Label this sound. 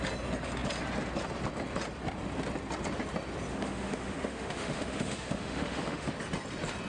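passenger train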